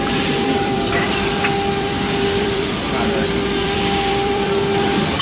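Automatic-loading CNC router running: a steady machine hum with a steady drone, and a faint high whine that rises and falls about halfway through. A loud rushing hiss cuts in suddenly near the end.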